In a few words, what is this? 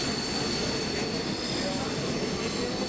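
streetcar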